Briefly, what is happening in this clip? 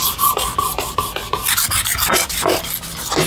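Light handling clicks and faint scraping.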